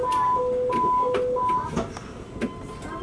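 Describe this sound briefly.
Underground train's traction motors whining down in pitch as it brakes into a station.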